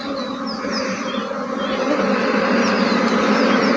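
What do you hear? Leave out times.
A swarm of honey bees buzzing in a steady drone around and over the frames of an open hive box.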